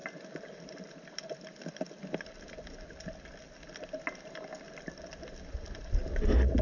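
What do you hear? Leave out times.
Underwater ambience on a coral reef: a steady hum with many small crackling clicks.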